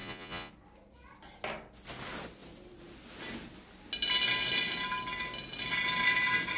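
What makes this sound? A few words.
peanuts pouring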